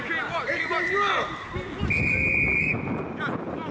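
Referee's whistle blown twice over players' shouts: a shorter, fainter blast just under a second in, then a louder, longer blast about two seconds in.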